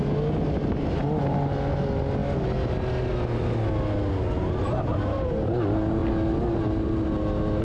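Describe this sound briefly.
Off-road dune buggy's engine heard from on board, running hard at speed with its pitch shifting as the throttle changes.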